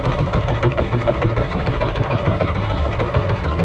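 Engine of a small outrigger fishing boat (bangka) running steadily at trolling speed, a rapid even putter.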